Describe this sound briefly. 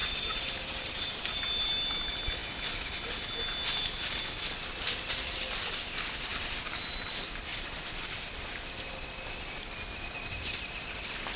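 Steady high-pitched insect chorus of cicadas or crickets in tropical forest.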